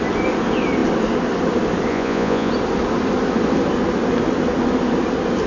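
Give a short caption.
Honeybees buzzing in a steady, even drone.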